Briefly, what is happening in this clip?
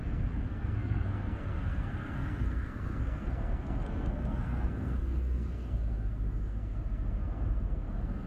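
Steady road traffic on a busy multi-lane street: cars and buses driving past in a continuous low rumble.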